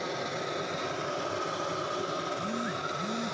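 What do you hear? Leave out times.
A knife cutting raw beef on a cutting board.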